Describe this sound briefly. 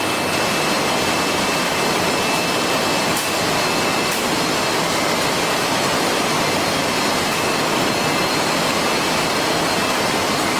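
Steady, even machinery noise of a running poultry processing line, with a faint high steady whine and a few light ticks.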